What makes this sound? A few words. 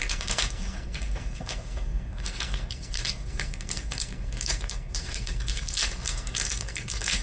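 card packaging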